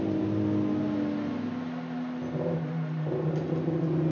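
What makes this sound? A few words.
race car engine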